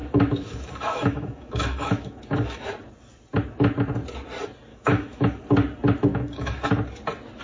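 Kitchen knife chopping peeled raw shrimp on a wooden cutting board: runs of quick knocks with a short pause in the middle, trailing off near the end.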